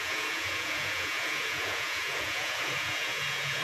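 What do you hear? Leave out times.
Steady, even rushing noise of an electric air blower running without change.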